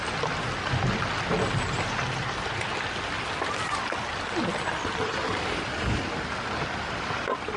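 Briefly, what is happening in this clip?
Rain falling.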